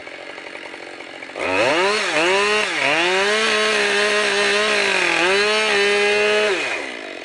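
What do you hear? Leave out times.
Chainsaw cutting into a Sitka spruce trunk at full throttle, its pitch sagging and recovering as the chain bogs in the cut.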